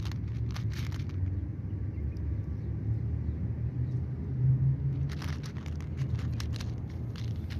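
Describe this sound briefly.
Cat crunching dry kibble.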